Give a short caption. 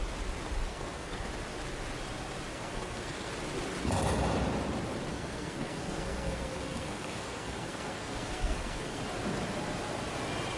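Steady hiss of background noise on an open microphone.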